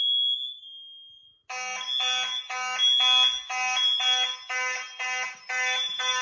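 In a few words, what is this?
fire alarm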